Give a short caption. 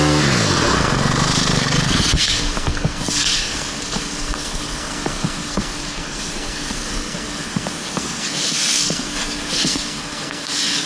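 Stihl KM 90 R KombiMotor's small 4-MIX engine driving the articulating hedge trimmer attachment at full throttle.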